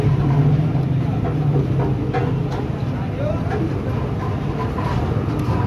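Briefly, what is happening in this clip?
Busy street-food stall ambience: a steady low rumble with background voices and scattered clatter.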